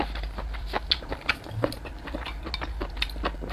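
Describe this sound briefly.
Close-miked chewing and biting of rice and stir-fried food: a dense, irregular run of small wet clicks and smacks.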